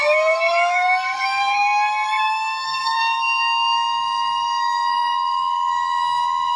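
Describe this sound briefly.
Weather alert radios going off for an Emergency Alert System warning: two short warbling bursts of the SAME data header.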